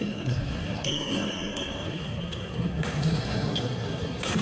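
Badminton rally on a wooden court: sneakers squeaking on the floor in short high squeals, with a few sharp racket strikes and footfalls, the loudest about four and a half seconds in.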